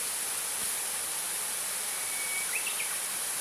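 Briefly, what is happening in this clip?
Small waterfall splashing steadily over rocks into a pool. A Japanese bush warbler (uguisu) sings faintly three short times over it.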